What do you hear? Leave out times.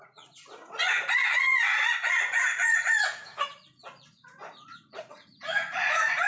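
Roosters crowing.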